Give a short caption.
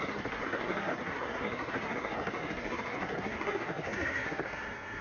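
Sapsan (Siemens Velaro RUS) high-speed electric train gives one short horn blast.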